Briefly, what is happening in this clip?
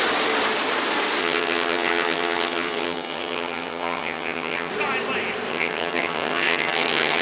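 A field of NASCAR stock cars' V8 engines running at racing speed on the track, a loud, steady mass of engine noise.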